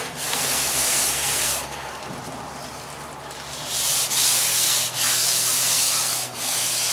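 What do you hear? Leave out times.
A Filon fiberglass sheet being slid and rubbed by hand as it is laid onto the glued roof of a teardrop trailer and smoothed down.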